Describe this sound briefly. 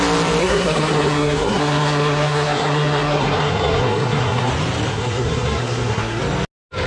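Doorslammer drag-race cars at full throttle down the strip.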